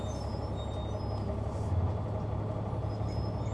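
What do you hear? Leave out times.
Caterpillar C-9 ACERT diesel engine of a 2004 Neoplan AN459 articulated transit bus running with a steady low drone, heard from the rear seats near the engine.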